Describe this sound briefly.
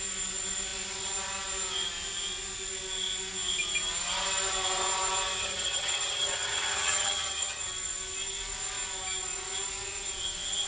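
Micro quadcopter (RC Logger Eye One Xtreme on a carbon fiber frame with RcTiger brushless motors and 6x2 carbon fiber props) flying, its motors and props making a buzzing whine whose pitch rises and falls as it manoeuvres.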